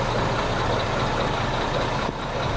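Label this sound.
diesel truck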